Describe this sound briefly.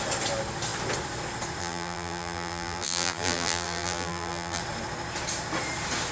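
P510T automatic weighing and bagging machine running while it weighs cat litter.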